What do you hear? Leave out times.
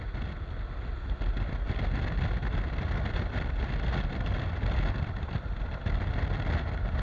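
Honda NC750X motorcycle's parallel-twin engine running steadily at road speed, mixed with wind rush on the microphone and tyre noise.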